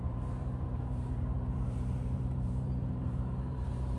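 Electric fan running with a steady low motor hum.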